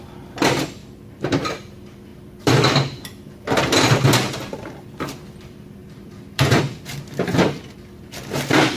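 Metal hand tools clanking and being shoved about in a string of about seven short clatters and knocks, the sound of someone rummaging through tools.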